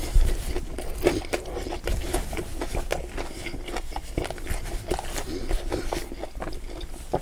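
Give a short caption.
Close-up mouth sounds of eating a chicken Caesar wrap.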